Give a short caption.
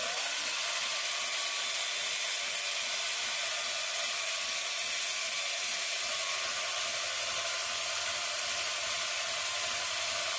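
A 220 V electric chainsaw cutting into a masonry block, running as a loud, steady, high grinding whine.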